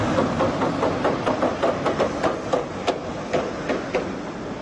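Three-in-one pure water bottle washing-filling-capping machine running with a steady mechanical noise, over which comes a quick series of sharp clacks, about four a second, that thins out near the end.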